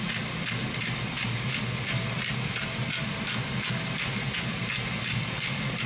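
Hand-twisted spice grinder grinding seasoning: a regular run of short gritty grinding bursts, about three a second, that stops shortly before the end. A steady low hum runs underneath.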